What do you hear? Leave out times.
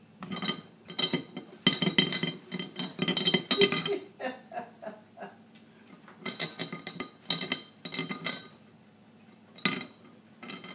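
Ceramic teapot lid clinking and rattling inside a small ceramic teapot as a cat paws at it, trying to hook it out.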